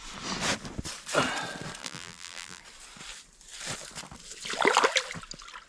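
Boots crunching and shifting in packed snow, then water sloshing in an ice-fishing hole as a hand lowers a small fish into it to release it. The sloshing is loudest about four and a half seconds in.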